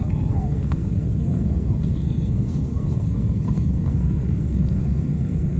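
Outdoor ambience with a steady low rumble, and over it a few faint short animal calls: soft rising-and-falling cries and high chirps. A single sharp click comes about a second in.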